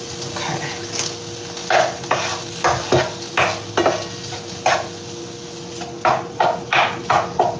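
Wooden spatula stirring sliced beef kielbasa, red pepper and shallot in a frying pan, knocking sharply against the pan a dozen or so times in two runs, over a low sizzle.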